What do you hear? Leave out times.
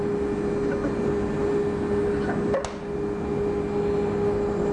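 Felder CF741 combination machine's jointer running with a steady hum.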